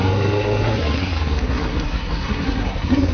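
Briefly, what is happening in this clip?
Kawasaki Ninja 500R's parallel-twin engine running while riding, its pitch rising and falling several times as the revs change.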